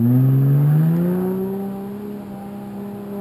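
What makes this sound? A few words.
4WD engine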